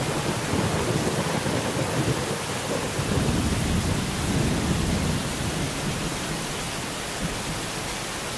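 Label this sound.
thunderstorm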